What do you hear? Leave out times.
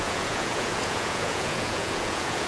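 Rushing water of a stream rapid, a steady, even rush throughout.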